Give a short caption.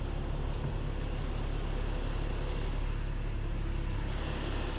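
Heavy truck's diesel engine running steadily at low speed, heard from inside the cab as a constant low hum.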